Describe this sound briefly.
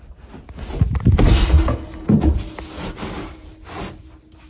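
Knocks, thumps and rustling from someone moving about inside a small wooden hide while handling the camera.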